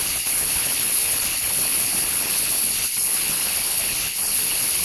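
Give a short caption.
Fiber laser cutting 1.2 mm copper sheet.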